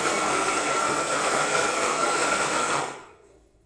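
Immersion blender with a chopper bowl running flat out, chopping a bread roll with a hard crust into breadcrumbs: a loud, steady motor whine, a racket. It is switched off about two and a half seconds in and winds down.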